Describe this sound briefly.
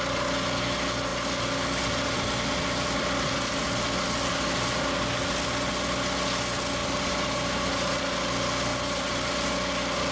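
Hydroseeder's engine running steadily at a constant speed, driving the slurry pump, with the hiss of mulch slurry spraying from the hose.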